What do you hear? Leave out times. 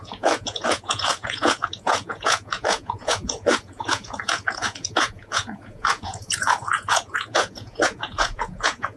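Close-miked chewing of crisp stuffed cucumber kimchi and spicy stir-fried noodles.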